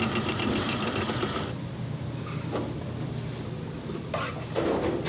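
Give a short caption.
Chef's knife chopping vegetables on a plastic cutting board.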